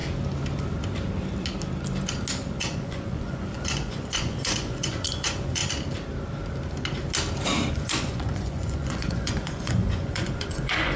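Irregular light clicks and taps as a budgerigar handles a wooden clothes peg with its beak against the metal ring and mesh of its stand. The loudest are two sharp taps close together near the end.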